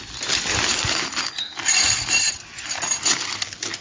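Aluminium tent pegs clinking against each other inside a small nylon peg bag as it is opened and handled, with the fabric rustling; the sharpest clinks come about two seconds in.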